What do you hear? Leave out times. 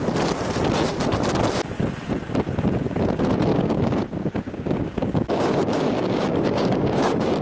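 Wind buffeting the microphone, a rough, fluctuating rumble that eases briefly a couple of times.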